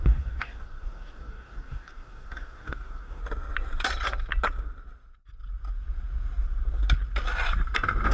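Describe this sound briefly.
Skateboard wheels rolling on concrete close by: a steady rolling rumble with sharp clacks of the board striking the ground.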